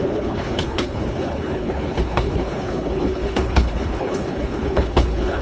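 Train carriage running along jointed track: a steady rumble with a clickety-clack of wheels crossing rail joints. The clicks come in quick pairs about every second and a half.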